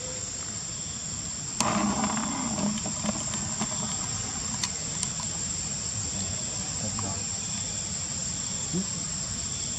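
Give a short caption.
Steady high-pitched drone of insects in the background.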